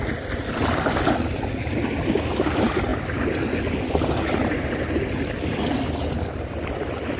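Small waves lapping and washing up on a sandy lakeshore, with wind rumbling on the microphone.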